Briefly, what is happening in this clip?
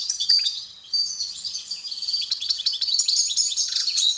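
Caged European goldfinch singing.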